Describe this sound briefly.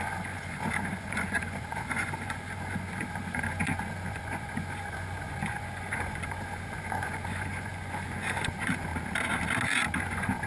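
Muffled underwater sound through a camera housing inside a crab pot: Dungeness crabs shifting against the pot and housing make scattered clicks and knocks.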